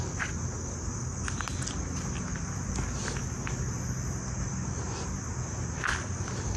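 Steady high-pitched buzz of insects over a low rumble, with scattered small clicks and one sharper click about six seconds in.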